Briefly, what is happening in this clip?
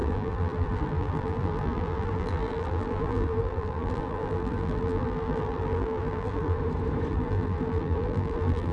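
Electric bike's motor whining at a steady pitch while riding, over a low wind-and-tyre rumble on the microphone.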